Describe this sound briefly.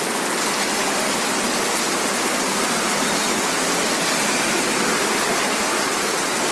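Heavy rain pouring down on floodwater running through a lane.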